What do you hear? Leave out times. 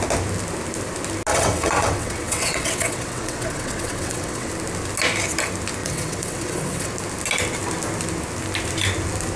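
A slotted steel spatula scraping and knocking irregularly against a kadai as rice and vegetables are stirred and tossed, over a faint steady sizzle of food frying in the pan.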